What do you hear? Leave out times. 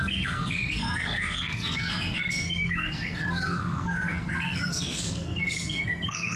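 Many caged white-rumped shamas singing at once: a dense, continuous chorus of quick, overlapping whistled phrases and notes.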